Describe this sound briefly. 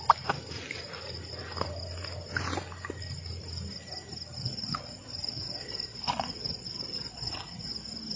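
Steady high-pitched chorus of night insects, with scattered faint clicks and knocks.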